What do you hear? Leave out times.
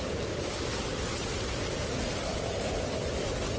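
Steady heavy rain with thunder rumbling several times.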